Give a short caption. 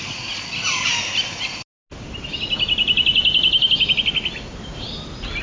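Songbirds singing.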